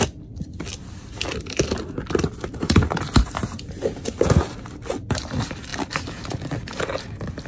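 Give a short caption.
Cardboard shipping box being opened by hand.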